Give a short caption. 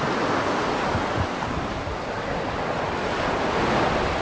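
Small surf breaking and washing up on a sandy beach, swelling louder with each wave several times. Wind rumbles on the microphone.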